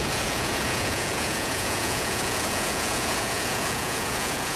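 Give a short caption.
Freight cars of a long mixed freight train rolling past close by: a loud, steady noise of steel wheels on rail.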